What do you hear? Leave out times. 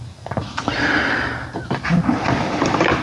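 Steel roll pin punches clicking lightly against each other and the plastic case as they are picked out of and put back into a punch set. The light clicks come in scattered groups.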